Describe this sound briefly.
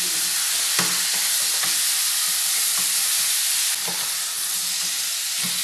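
Diced chayote sizzling in a pot of hot lard and browned garlic, with a wooden spoon knocking and scraping against the pot as it is stirred.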